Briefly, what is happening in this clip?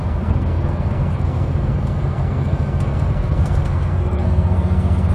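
Scania L94UB bus's nine-litre five-cylinder diesel engine pulling under way, heard inside the saloon over road noise.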